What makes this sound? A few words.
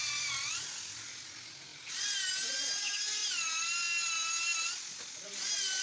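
electric drill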